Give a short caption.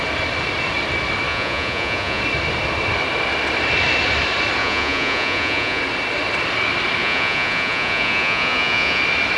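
Antonov An-124's four D-18T turbofan engines running at low power as the aircraft taxis.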